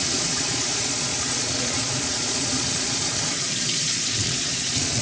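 Steady, even hiss with no break, strongest in the high range.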